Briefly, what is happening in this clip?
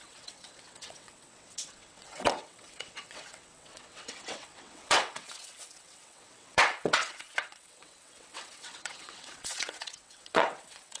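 Axe blows splitting black locust firewood on a chopping block.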